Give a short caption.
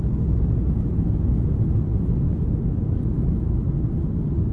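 Cabin noise inside a Boeing 737-800 taking off.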